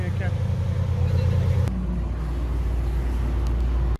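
Lamborghini Aventador SVJ's V12 idling steadily. After a cut about two seconds in, it gives way to a Chevrolet Camaro's engine running with a lower, steady hum as the car rolls slowly.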